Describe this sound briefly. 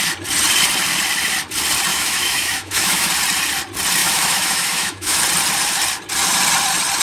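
A wood lathe spinning a large blank while a hand-held gouge cuts into it, with a steady rough scraping and tearing of wood shavings.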